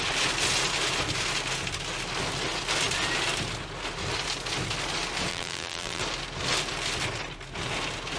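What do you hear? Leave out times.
Torrential rain pounding on a car, swelling and easing in waves as strong wind gusts drive it against the vehicle.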